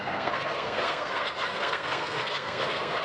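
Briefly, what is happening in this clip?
Engines of a LOT Embraer regional jet passing low overhead on final approach: a loud, steady jet noise with a sweeping, phasing tone as it goes over. The noise is unusual for an airliner and sounds like a low-flying F-16.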